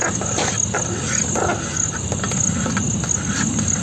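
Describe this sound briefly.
Insects chirping in a steady, high, pulsing drone.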